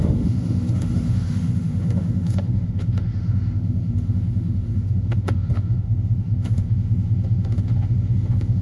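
2009 Chevy Silverado's 4.8-litre V8, fitted with aftermarket headers, idling steadily at about 700 rpm with a deep, even note.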